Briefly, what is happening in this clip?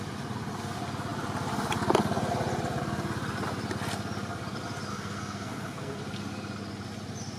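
Steady outdoor background hum with a motor vehicle, likely a motorbike, passing.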